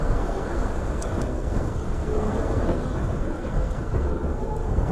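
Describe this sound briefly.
Wind buffeting the microphone of a moving Honda ADV 150 scooter, a steady low rumble with the scooter's single-cylinder engine running underneath.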